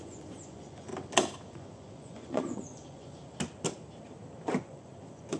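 Airstream trailer door being shut and its rebuilt KT door lock latched and worked by the handle: about half a dozen sharp clicks and clunks, the loudest about a second in. The lock is latching and working.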